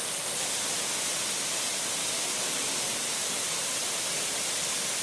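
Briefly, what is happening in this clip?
Waterfall.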